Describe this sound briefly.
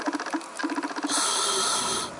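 Scuba regulator breathing heard underwater.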